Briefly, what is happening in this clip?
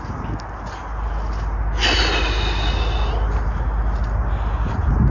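Wind buffeting the microphone with a steady low rumble.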